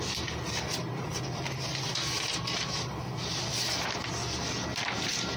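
HP LaserJet 3390 laser printer running with a steady hum just after printing a test page. A few short clicks and paper rustles come from the printed sheet being handled.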